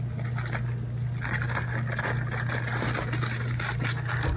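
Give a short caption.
Pink plastic bubble-wrap bag crinkling and rustling as it is handled and lifted out of a cardboard box, with small taps and scrapes of the cardboard.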